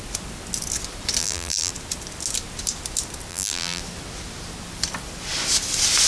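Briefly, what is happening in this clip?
Cardstock pieces being handled on a craft mat.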